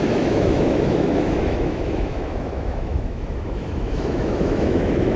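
Surf breaking on a shingle beach at night, with strong wind buffeting the microphone. It eases a little around the middle and swells again toward the end.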